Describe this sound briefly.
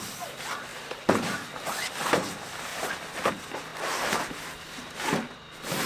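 Irregular clicks, knocks and rustling of a tent being pitched by hand.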